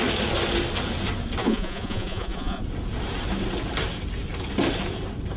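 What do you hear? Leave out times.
A man panting heavily in gasps over a low steady rumble.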